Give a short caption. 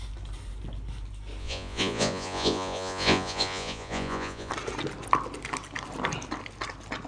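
A dog eating chunky canned wet dog food from a ceramic bowl.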